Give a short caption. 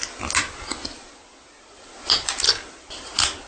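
Small handmade whittling knife cutting into dry branch wood.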